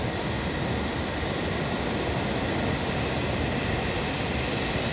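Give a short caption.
E7/W7-series Shinkansen train pulling out of the station and gathering speed alongside the platform. The running noise of its motors and wheels grows steadily louder over the whole stretch.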